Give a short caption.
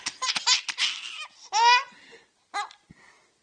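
Baby laughing uncontrollably in long, repeated fits of high-pitched laughs.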